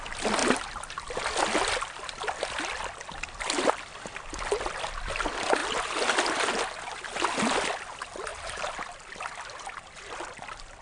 lakewise, lakeside, lake sound - a few days in complete silence walking around. The track takes 7 minutes and takes you from watersounds to the silence of the forests. (Recorded with Zoom4HN).